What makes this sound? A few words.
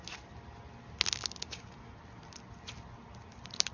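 slime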